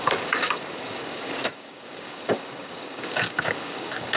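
Plastic filter frames of a robotic pool cleaner being handled and set down: scattered light clicks and taps, the sharpest a little before the end, over a faint hiss.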